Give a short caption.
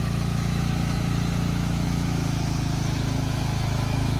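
Engine of a Craftsman riding lawn tractor running steadily as it is driven over rough forest ground, its note dipping briefly a few times as the load changes.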